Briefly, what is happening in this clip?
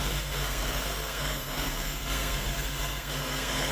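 Metalworking machinery for making stainless steel spoons running steadily: a loud, continuous whir and hiss with no clear rhythm.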